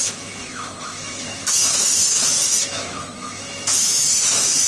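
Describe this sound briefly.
Automatic flatbed spray finishing machine: its gantry drive whines steadily.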